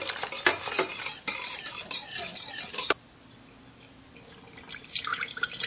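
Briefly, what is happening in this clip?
A spoon stirring and scraping in a dish in several spells, with a few clinks, likely dissolving gelatin into a coconut jelly mixture.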